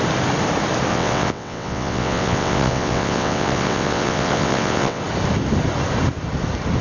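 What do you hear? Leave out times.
Snowmelt-swollen river rushing through rapids: a loud, steady noise of whitewater.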